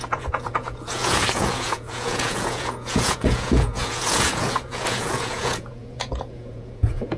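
A cat brushing and rubbing against the camera: irregular scratchy rubbing and rustling close to the microphone, with two low thumps about three seconds in.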